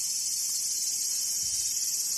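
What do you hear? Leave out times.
Cicadas singing in a steady, high-pitched chorus.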